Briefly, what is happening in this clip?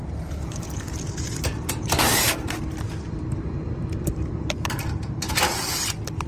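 Sheet-metal access panels on a rooftop HVAC package unit being handled and opened: several short metallic clanks and rattles over a steady low rumble.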